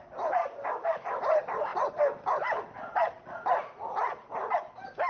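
Dogs in a shelter kennel barking, a fast, unbroken run of short barks at about four a second.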